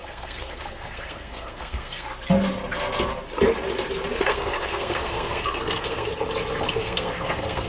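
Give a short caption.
Water poured from a plastic cup over a person's hair as it is rinsed, splashing into a stainless steel kitchen sink.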